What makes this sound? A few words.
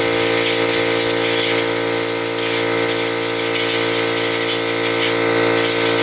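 air compressor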